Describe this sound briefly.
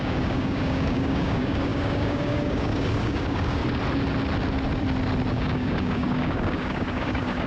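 Motorcycle engine running at a steady cruise, with wind rushing over the microphone.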